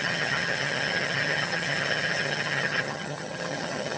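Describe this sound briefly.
A milling machine running a boring head through a finishing cut on a tube hole in a steel boiler tube plate.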